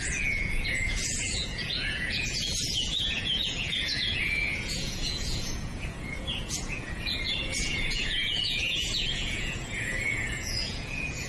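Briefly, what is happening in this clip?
Many small birds chirping and twittering at once in a dense, continuous chorus of high, quick chirps.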